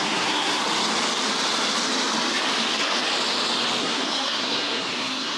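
A passing vehicle: a rushing noise that swells over about three seconds and then slowly fades.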